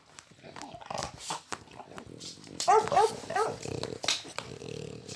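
Dogs playing over a rubber chew toy: short, high, yipping barks, with a quick run of about four about three seconds in, and growling between them.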